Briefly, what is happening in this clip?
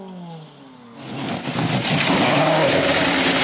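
Skoda Fabia WRC rally car's turbo engine at full throttle, its note climbing and dropping as it changes gear and pulls away.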